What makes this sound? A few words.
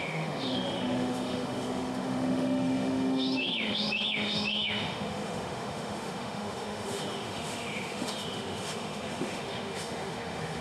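bird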